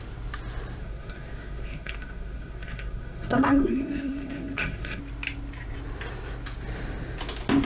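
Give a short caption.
Plastic speaker housing being handled while a glued-in battery pack is worked loose: scattered small clicks and taps.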